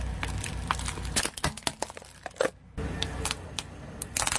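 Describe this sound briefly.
A car tyre rolling slowly onto objects on asphalt and crushing them over a low, steady engine hum: cracks, crackles and crumpling of plastic packaging and a drinks carton. The sound comes as a string of short takes that each start and stop abruptly.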